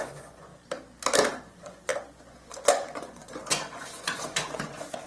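A cardboard product box being opened by hand: irregular taps, clicks and scrapes as the flaps are pulled open and the box is handled, with light rustling between them.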